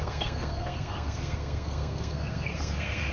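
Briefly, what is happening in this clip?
Outdoor ambience of small birds chirping again and again.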